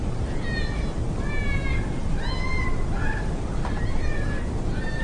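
A string of about eight short, high, whining squeals, each rising then falling in pitch. They come from a predator call sounding distress cries to lure a coyote in.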